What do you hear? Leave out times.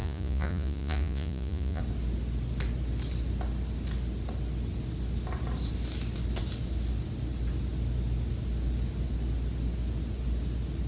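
Steady low room hum.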